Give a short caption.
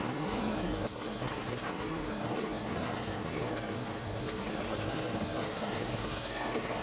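Automatic open-mouth bagging machine for powder and granules running: a steady dense mechanical clatter and rush.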